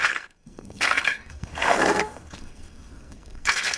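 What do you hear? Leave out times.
Handling noise from small paper-wrapped firecrackers being gathered and dropped into a pit in sandy soil.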